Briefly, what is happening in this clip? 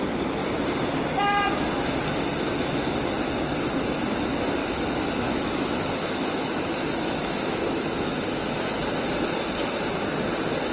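A large gas carrier passing close by: a steady low machinery hum from the ship over the rush of water splashing from the outlets on its hull.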